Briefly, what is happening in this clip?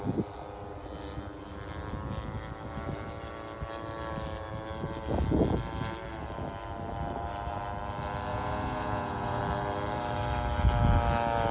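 Two large-scale radio-controlled warbird models, an A-24 Banshee on an EME 35 two-stroke gas engine and a Top Flite Zero, flying past in formation: their engines and propellers drone, the pitch sliding up and down as the planes pass.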